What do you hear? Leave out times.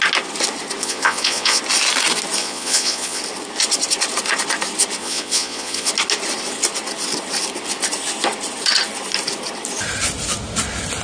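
Hand brush scraping and sweeping soot out of a steam locomotive's smoke box: irregular scrapes and taps of bristles and grit against metal, with short pauses between strokes.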